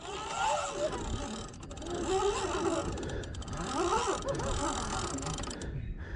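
Fishing reel's drag clicking and buzzing as a hooked paddlefish runs and takes line, with faint voices in the background.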